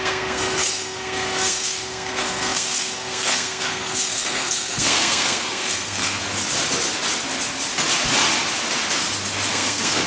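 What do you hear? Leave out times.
Pneumatic wire mesh welding machine running through its weld cycle.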